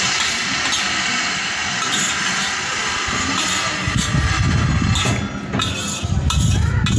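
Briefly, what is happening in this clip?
Steel spoon scraping and clinking against a metal plate, gathering up the last of the food.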